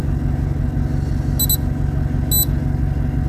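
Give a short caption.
Skoda Fabia 1.4 TSI (CAVE) engine idling steadily, a low, even hum.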